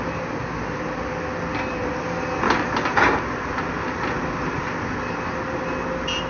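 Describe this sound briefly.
CASE 210 excavators at work.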